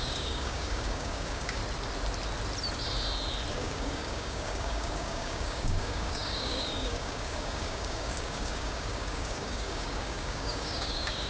all the mornings of the ... - mar 10 2013 sun
Maribor, Slovenia, 10 March 2013